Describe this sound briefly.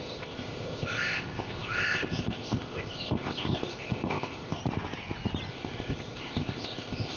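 A horse's hooves thudding in a canter rhythm on a sand arena, with birds calling in the background.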